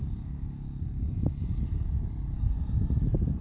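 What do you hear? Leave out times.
A motorcycle engine labouring up a deep-sand track, heard from a distance, its revs rising and falling.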